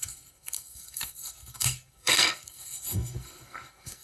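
Handling noise from a plastic fashion doll and its fabric dress: small plastic clicks and knocks with brief fabric rustles, including a sharp click about two seconds in followed by a short rustle.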